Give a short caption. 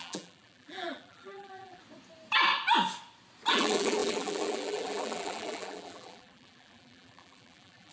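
Puppy barking in short bursts.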